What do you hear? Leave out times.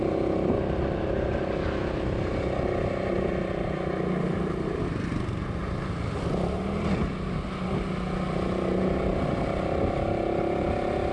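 Motorcycle engine running under way with the rush of wind and road noise.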